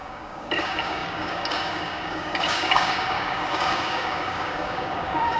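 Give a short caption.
Ice hockey play on an indoor rink: skates scraping and carving on the ice, with a few sharp clacks of sticks and puck.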